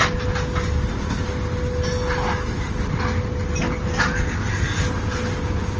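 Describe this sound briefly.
Freight train of open gondola wagons rolling slowly past: a steady rumble with irregular sharp clicks and clanks from the wheels and couplings, over a faint steady hum.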